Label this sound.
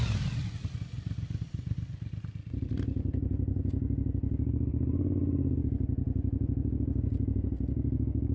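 motorcycle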